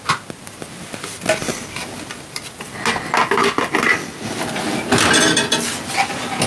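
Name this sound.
toy car handling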